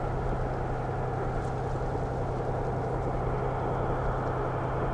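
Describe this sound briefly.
DF200 diesel-electric locomotive hauling a long container freight train: its engine runs steadily over the noise of the train on the rails.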